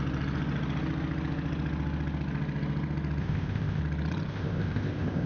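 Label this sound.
motorcycle engine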